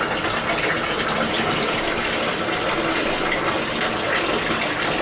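A steady rushing hiss, like running water, with a few faint clicks.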